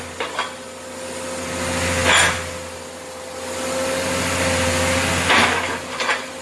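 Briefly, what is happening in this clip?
Komatsu excavator's diesel engine running, its low hum swelling and easing as the hydraulics work the boom and rotary log grapple, over a steady whine.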